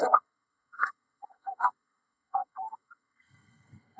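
A few short, faint vocal murmurs, each cut off by silence.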